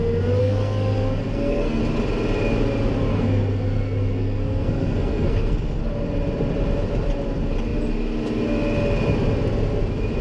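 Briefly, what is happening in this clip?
Caterpillar 963 track loader's diesel engine running hard while the loader works a bucket of dirt, heard from inside the cab.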